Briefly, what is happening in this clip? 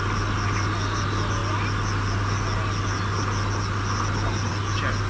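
Field insects chirping faintly.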